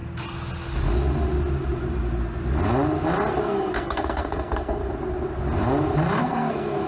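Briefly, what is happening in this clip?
Hyundai Genesis Coupe 3.8 V6 exhaust being revved: repeated throttle blips, each rising and falling in pitch, with the engine dropping back to idle between them.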